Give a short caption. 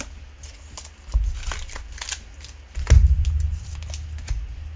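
Pokémon booster pack foil wrappers crinkling and tearing in short, irregular bursts as packs are handled and opened, with dull bumps as packs and cards are set down on the desk.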